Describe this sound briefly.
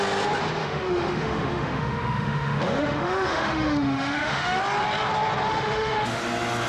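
Drift car engines revving hard, the pitch climbing through the gears, dropping and climbing again over and over, with tyres squealing and skidding through the slides.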